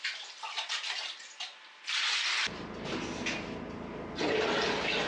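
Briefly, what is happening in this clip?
A few knocks from a plastic barrel lid being handled.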